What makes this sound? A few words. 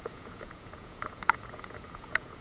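rain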